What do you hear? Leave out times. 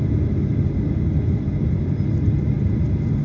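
Cabin noise aboard a Boeing 737-800: the steady rumble of its CFM56-7B engines with a thin steady whine above it.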